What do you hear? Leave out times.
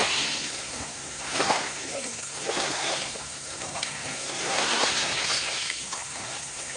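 Small waves lapping at the edge of a shallow sandy shore.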